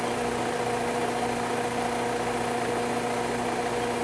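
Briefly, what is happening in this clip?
Steady mechanical hum of a running motor, even in pitch and level.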